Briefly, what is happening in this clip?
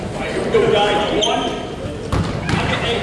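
Basketball bouncing on a hardwood gym floor, struck again and again, under indistinct voices of players and onlookers, all echoing in a large gym.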